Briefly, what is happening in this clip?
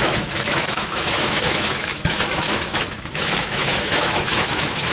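Clear plastic packing bags crinkling and rustling as covered model-airplane wing panels are handled and lifted out of a cardboard box.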